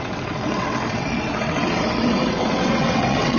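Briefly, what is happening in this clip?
Recorded tractor engine sound, looped: the engine runs steadily.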